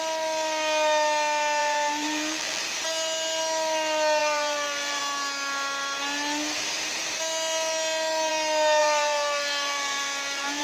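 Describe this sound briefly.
Hand-held electric router running at full speed with a steady high whine, its bearing-guided bit cutting into tulipwood (yellow poplar) along a template.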